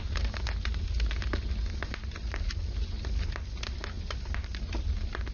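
Fire crackling: irregular sharp pops and snaps, several a second, over a low steady rumble.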